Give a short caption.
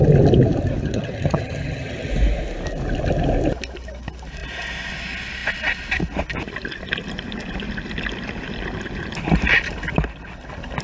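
Muffled underwater bubbling and gurgling from scuba divers' exhaled air, with scattered small clicks.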